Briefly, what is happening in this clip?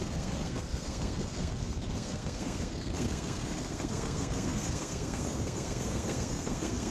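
Wind buffeting the microphone: a steady, loud rushing noise with no breaks.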